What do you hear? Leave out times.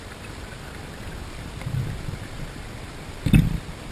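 Muffled underwater sound heard through a submerged camera: a faint steady hiss broken by a few short, low knocks and rumbles.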